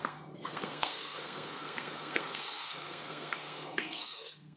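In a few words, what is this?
cordless drill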